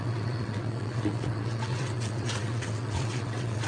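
A steady low hum, with a few light rustles and clicks over it.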